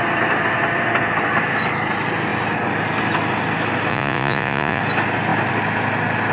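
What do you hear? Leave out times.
Caterpillar D9R bulldozer's V8 diesel engine running steadily under load as the dozer pushes topsoil down a slope.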